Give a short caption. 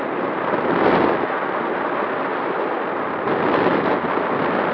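Airflow rushing and buffeting over the onboard camera microphone of a flying FPV model plane, with a faint steady hum from its electric motor and propeller.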